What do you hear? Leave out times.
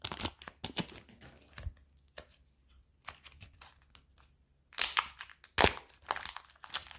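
Slime being squeezed, stretched and pulled apart by hand, giving dense bouts of fine crackling, with short quiet pauses between the bouts.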